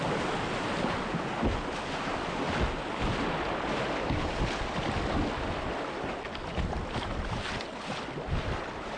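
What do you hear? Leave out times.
River water rushing and splashing around a whitewater kayak running a riffle, with paddle strokes and irregular low thumps of water slapping against the hull. Wind noise on the microphone.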